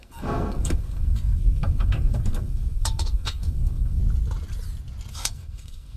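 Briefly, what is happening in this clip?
Clinks and knocks of camp cookware being handled.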